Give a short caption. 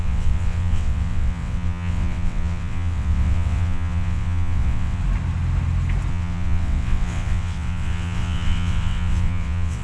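Dump truck's diesel engine running under way, heard from inside the cab as a steady low hum, with the cab rattling.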